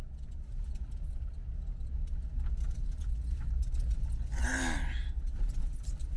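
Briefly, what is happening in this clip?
Steady engine and road rumble inside a moving vehicle's cabin.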